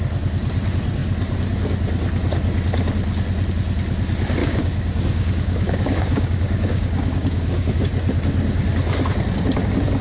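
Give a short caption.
Quad bike (ATV) engine running steadily at low throttle while riding a rutted mud trail, with a few knocks from the machine jolting over the ruts.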